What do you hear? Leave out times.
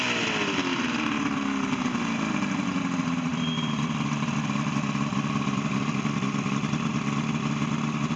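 Mariner 75 HP inline two-stroke outboard running on a garden-hose flush hookup out of the water, being test-run after a carburetor and fuel pump rebuild.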